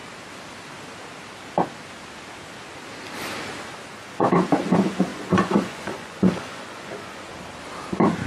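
Fabricated steel rudder irons being handled and shifted against each other on a workbench: a single click, then a cluster of light knocks and clinks about halfway through, and a couple more near the end.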